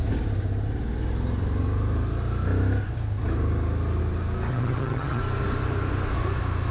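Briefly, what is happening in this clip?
Motorcycle engine pulling away and riding at low speed, its pitch rising and falling as it revs up and eases off through the gears.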